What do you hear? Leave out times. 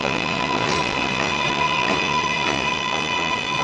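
R188 subway train arriving at an elevated station: wheels rumbling on the rails with clicks from the rail joints.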